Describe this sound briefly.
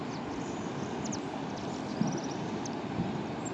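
Steady rush of river water running over rocks in rapids.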